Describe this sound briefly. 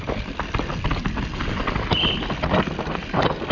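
Downhill mountain bike ridden fast over rough trail: wind rushing over the action camera's microphone, with the tyres on dirt and rock and the bike clattering over bumps in a constant stream of small knocks.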